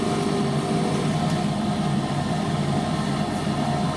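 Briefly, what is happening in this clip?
A few sharp scissor snips.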